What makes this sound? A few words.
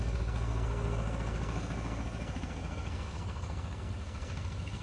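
boat engine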